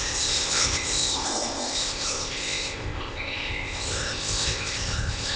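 A steel spoon scraping around a stainless steel bowl as yogurt is beaten smooth, in steady strokes about two to three a second. The strokes stop for about a second midway, then carry on.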